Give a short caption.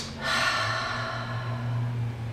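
A person doing cyclic sighing: a long, slow exhale through the mouth.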